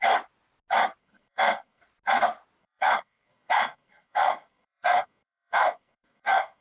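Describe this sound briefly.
Kapalabhati breathing.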